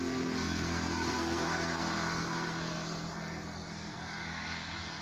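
A passing motor vehicle, its engine and road noise swelling to a peak about one and a half seconds in and then fading, over a steady low hum.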